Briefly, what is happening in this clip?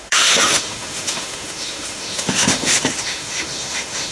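Hand-tool strikes on bamboo.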